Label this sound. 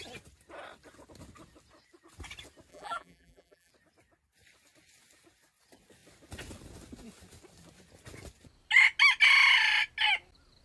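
rooster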